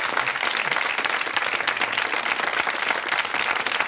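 Studio audience applauding, many hands clapping at once, steady throughout.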